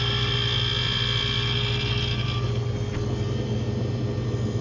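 Tecumseh hermetic compressor of a True T-23F reach-in freezer running during a pump-down test, with a steady hum. A higher whine over it fades out about halfway through. The technician puts its loud running down to liquid refrigerant flooding back.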